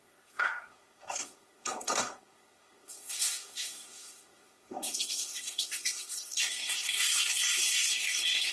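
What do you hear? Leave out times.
Several sharp clinks and knocks of tongs against metal pots as meat is moved into a pressure cooker's inner pot.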